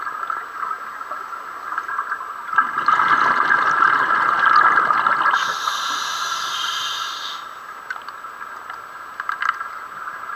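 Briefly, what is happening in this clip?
A scuba diver breathing underwater through a regulator.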